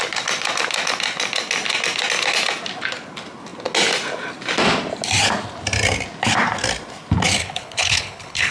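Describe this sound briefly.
Small hard clicks and knocks from handling an old jig saw and tools on a workbench.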